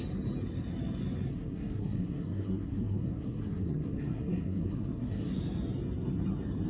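Diesel locomotive of a short freight train rumbling steadily as it rolls slowly past, heard from inside a car.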